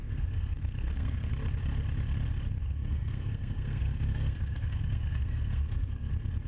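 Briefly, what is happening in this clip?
The homemade buggy's 350cc engine running steadily as the buggy drives off, heard from on board the bare steel frame.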